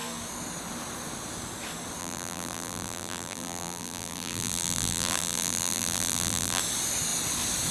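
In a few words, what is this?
spray can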